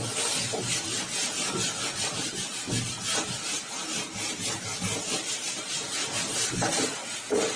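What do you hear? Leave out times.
Whiteboard eraser rubbing across a whiteboard.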